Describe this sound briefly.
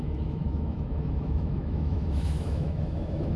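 Electric commuter train heard from inside the passenger car as it pulls away from a station.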